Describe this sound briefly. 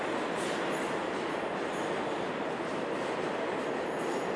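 R160 subway train running through an underground station: a steady, loud noise of wheels on the rails and the moving cars.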